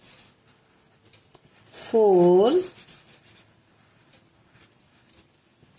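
Red felt-tip marker scratching and dabbing on paper as a circle is coloured in, faint and intermittent. One spoken counting word is heard about two seconds in.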